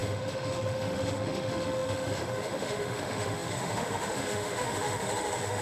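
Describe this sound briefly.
Metal lathe turning a steel tractor rear-axle half shaft, the cutting tool shaving off chips with a steady machining noise and a thin high squeal from the cut.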